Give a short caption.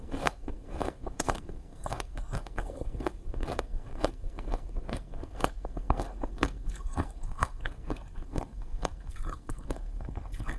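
Close-up crunching and chewing of frozen ice, many sharp cracks in quick succession. First a yellow tray of basil-seed ice is chewed.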